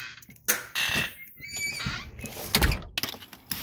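Doors being handled: a house door shutting and a pickup truck's rear door opening, heard as several thunks and knocks, the loudest a little before three seconds in.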